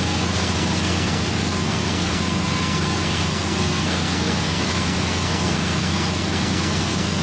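Steady low drone of a motorboat's engine running under way, mixed with rushing wind and water noise.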